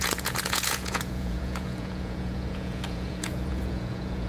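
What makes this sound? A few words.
plastic bag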